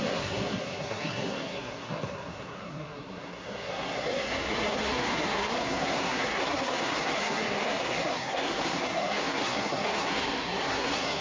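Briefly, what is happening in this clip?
A long container freight train passing close by at speed: a steady rumble with the clickety-clack of wagon wheels over the rail joints.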